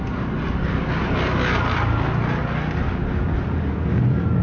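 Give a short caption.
Street traffic.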